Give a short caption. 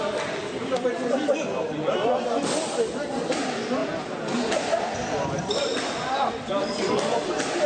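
Squash ball hits.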